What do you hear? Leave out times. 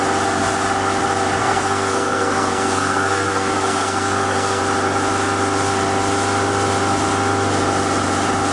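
Outboard motor running steadily at speed, with the rushing water of the boat's wake.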